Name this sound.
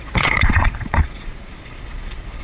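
rustling vegetation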